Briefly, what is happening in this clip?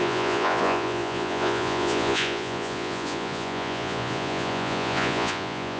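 Hamilton metal lathe running under power, its gearing giving a steady whine with several held tones while the tool turns down steel bar stock.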